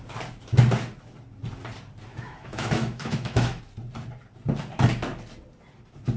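A large cardboard shipping box being handled and opened: irregular knocks and scrapes of cardboard, a few in quick pairs, with rustling between them.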